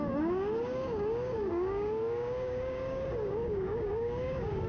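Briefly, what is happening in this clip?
Micro sprint cars' 600cc motorcycle engines, heard from the car's onboard camera.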